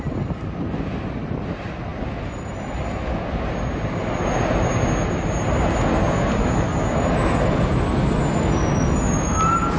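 NJ Transit commuter train rumbling across a drawbridge: a steady rumble that grows louder about three and a half seconds in and stays up.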